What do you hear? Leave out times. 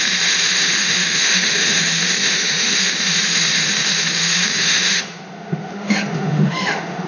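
Arc welding.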